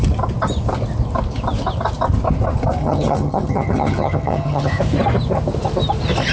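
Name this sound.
chicken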